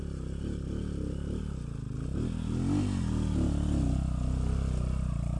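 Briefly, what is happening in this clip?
Motorcycle engine pulling hard up a steep loose-dirt slope, revving higher as it climbs.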